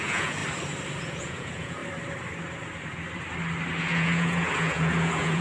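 Passing motor traffic: a vehicle engine's steady hum, growing louder about three and a half seconds in.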